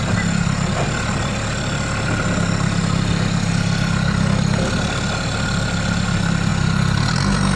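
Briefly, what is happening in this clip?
Sherp ATV's Kubota four-cylinder diesel engine running steadily while the vehicle tows a tree trunk on a rope.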